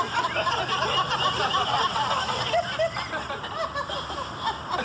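Sitcom laugh track: many people in a studio audience laughing together, steadily throughout.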